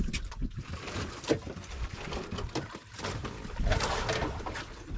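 Wind rumbling on the microphone and water sloshing around a small outrigger boat, with a few light knocks and a louder rush of water noise about three and a half seconds in.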